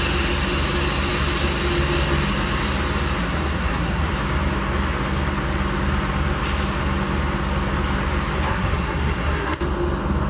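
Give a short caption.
Plasser & Theurer Duomatic 09-32 CSM track tamping machine running, its diesel engine a steady low drone.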